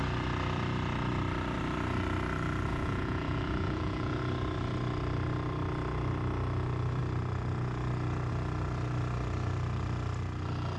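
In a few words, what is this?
boat engine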